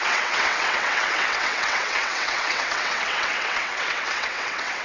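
Audience in a lecture hall applauding, a dense steady sound of many hands clapping at the end of a talk.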